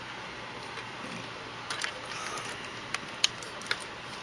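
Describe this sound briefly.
Irregular small clicks and rattles of plastic wire-harness connectors being pushed onto their board headers, with cables handled against the sheet-metal chassis of an LCD monitor, over a steady faint hiss and low hum.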